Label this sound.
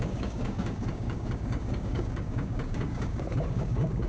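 boat engine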